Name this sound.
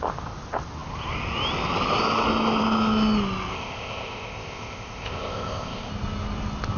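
model airplane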